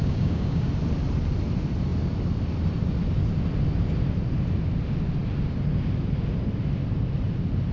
cologne. hohenzollernbrücke, trains - cologne, hohenzollernbrücke, trains 01
trains passing the iron rhine bridge in the afternoon. no1 of 3 recordings
soundmap nrw - social ambiences and topographic field recordings